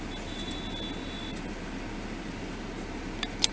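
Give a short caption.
Steady low hum of a stationary car's idling engine heard from inside the cabin.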